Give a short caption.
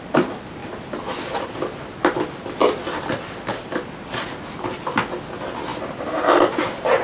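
Cardboard box being handled and opened by hand.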